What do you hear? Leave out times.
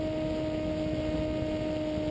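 Radio-controlled plane's motor and propeller running as a steady, even-pitched hum, heard from the plane's onboard camera with airflow noise.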